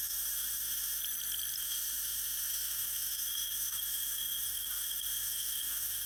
Sound effects > Natural elements and explosions
Fizzy Drink Bubbling – Rough Ambient Snippet
This ambient snippet features the bubbling sound of a fizzy drink, recorded on an older mobile phone. The lo-fi quality gives it a raw, organic texture, suitable for layering or adding subtle background ambiance to your projects.
sound-design, soda, ambient